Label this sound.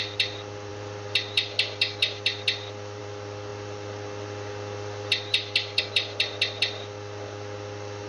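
lizard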